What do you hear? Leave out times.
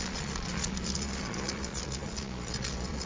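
Kitchen knife scraping scales off a fish on a wooden chopping block, scratchy and irregular over a low background hum.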